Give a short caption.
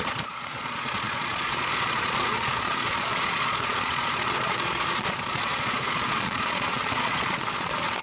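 Toy remote-control car's small electric motor and gears whining steadily as it drives, stopping briefly a few times.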